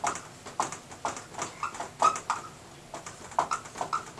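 Dry-erase marker squeaking and scratching across a whiteboard as words are written, in short irregular strokes a few times a second.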